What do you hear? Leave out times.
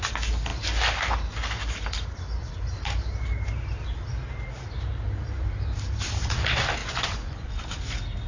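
Paper pages of a ring-bound project file turned and handled several times, each turn a short rustling sweep of paper.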